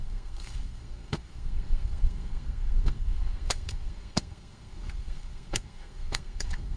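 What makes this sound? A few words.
digging tool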